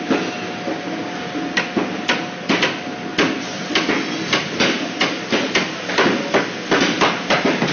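Hammer blows on a barrel under assembly, weaker at first and then a quick regular run of about three strikes a second from about two seconds in, over a steady machine hum.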